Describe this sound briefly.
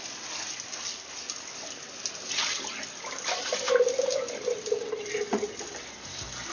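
A few faint clicks.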